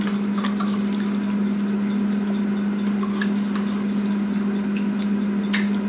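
A spoon scraping and tapping inside a small plastic yogurt cup: faint scattered clicks and scrapes, with a sharper click near the end. A steady low hum runs underneath and is the loudest thing.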